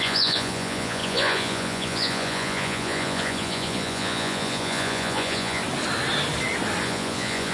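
Birds chirping in a field: a few short high chirps in the first couple of seconds, then a faint drawn-out high call, over a steady faint outdoor hiss.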